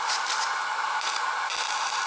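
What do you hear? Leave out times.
Stick (arc) welding: the electrode's arc hisses and crackles steadily.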